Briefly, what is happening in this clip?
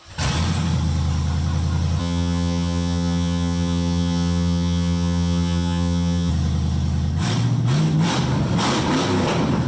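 C5 Corvette's 5.7-litre LS V8 running on open headers, its exhaust dumping straight out with no catalytic converters or pipes.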